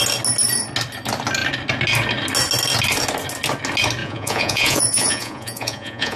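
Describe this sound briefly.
Glass marbles rolling and clattering along a wooden marble run: a continuous patter of clicks and knocks as they wind down a wavy wooden slope and drop into a round wooden bowl.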